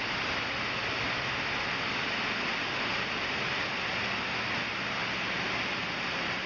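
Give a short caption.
Pumpkin seed cleaning and shelling line running: a steady rushing hiss of masses of seeds moving through the machines.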